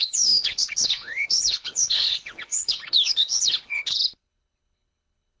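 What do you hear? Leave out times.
Domestic canary singing in three long bouts of fast trills, chirps and quick rising and falling whistles, high-pitched and dense. The bouts start and stop abruptly.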